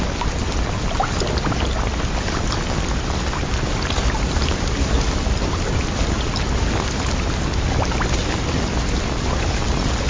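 Steady rain-like water noise with scattered small drop ticks, used as the background track of a subliminal.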